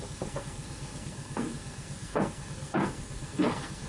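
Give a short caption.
Footsteps on wooden floorboards.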